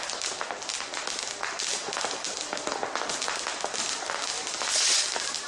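Distant fireworks and firecrackers going off in a rapid, irregular string of bangs and pops, with a short, louder hiss about four and a half seconds in.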